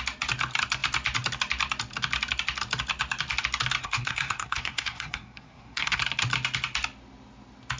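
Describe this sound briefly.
Fast typing on a Redragon Vata Pro K580 RGB Pro full-size mechanical keyboard with Outemu switches: dense runs of key clicks, broken by brief pauses between words.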